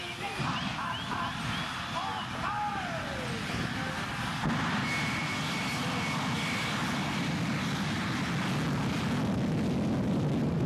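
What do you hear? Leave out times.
Jet-powered school bus's F-4 Phantom jet engine, a General Electric J79 turbojet, run up to full power for a drag run.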